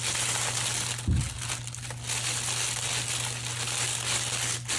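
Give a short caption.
Plastic oven bag around a turkey crinkling as hands handle it.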